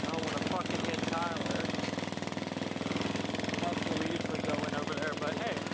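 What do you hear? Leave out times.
Riding lawn mower engine running hard and steadily, with a rapid firing beat, as the mower is ridden up a hill.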